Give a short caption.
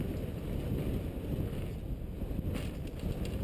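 Wind buffeting the microphone of a helmet-mounted camera, with the tyre roar and rattle of a Trek Session downhill mountain bike running fast down a dirt trail and a few sharp knocks from the terrain.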